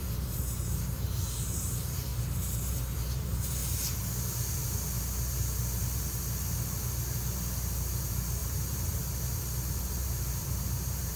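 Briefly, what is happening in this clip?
Compressed air hissing out of a Mercedes X164 rear air spring as its pressure fitting is loosened.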